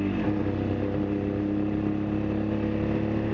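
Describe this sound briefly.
ATV engine running at a steady trail-cruising pace, its note rising and falling a little with the throttle, over tyre and wind noise.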